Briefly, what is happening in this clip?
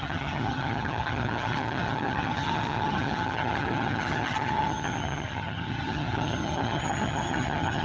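Caterpillar D6R XL crawler bulldozer working: its diesel engine runs steadily under load.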